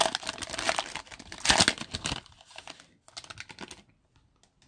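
Foil trading-card pack wrapper being torn open and crinkled by hand. The loud crackling lasts about two and a half seconds and peaks twice, then gives way to a second of fainter rustling.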